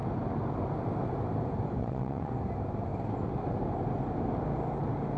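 Motor scooter's engine running at low speed in stop-and-go traffic, a steady low hum mixed with the noise of the surrounding cars and motorcycles.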